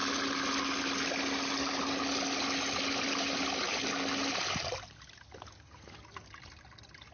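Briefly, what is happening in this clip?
Dirty backwash water gushing from a Bestway sand filter's waste hose into a plastic tub, with a steady hum from the running filter pump.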